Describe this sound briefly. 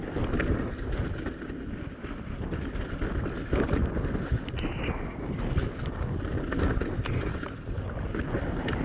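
Wind buffeting an action camera's microphone during a fast mountain-bike descent, with frequent rattles and knocks as the bike's tyres hit roots and bumps on the trail.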